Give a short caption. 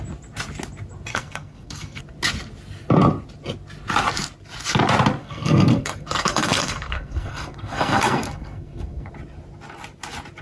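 Scattered knocks and rustles.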